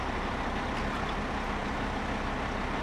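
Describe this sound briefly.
Diesel engine of a military container handler running steadily.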